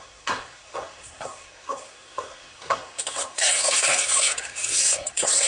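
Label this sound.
ladle and bowl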